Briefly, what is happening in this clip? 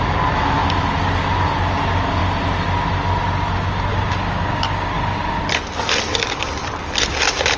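A hand squishing and mixing wet spice masala in a stainless steel bowl.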